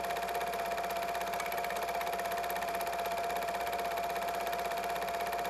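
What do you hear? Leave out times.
8 mm film projector running: a steady motor hum with a constant whine and hiss, and a faint click now and then.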